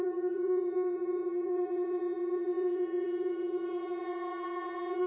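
Conch shell (shankha) blown in one long, loud, steady note that wavers slightly near the end and begins to fade.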